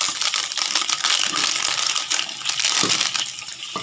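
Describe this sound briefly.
Tofu pieces sizzling in a hot wok while a metal spatula stirs and scrapes them around the pan, with repeated scrapes and knocks of the spatula against the wok over a steady frying hiss.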